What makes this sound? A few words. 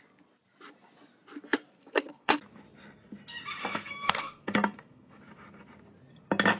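chicken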